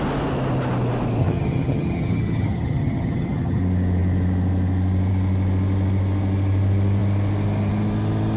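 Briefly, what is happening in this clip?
Motorcycle engine heard from the rider's seat, its note rising and falling with the throttle while riding, with two short surges of rushing noise.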